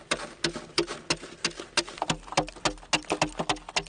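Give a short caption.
Hand digging tool striking packed earth. A few separate blows.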